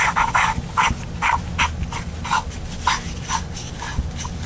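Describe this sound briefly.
A threaded plastic plug being turned by hand in a metal pipe fitting. The threads and fitting give a faint, irregular run of small clicks and scrapes.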